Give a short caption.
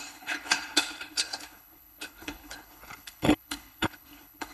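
Small metal clicks and clinks of a Mossberg 535 pump shotgun's elevator (shell lifter) being fitted into the steel receiver by hand.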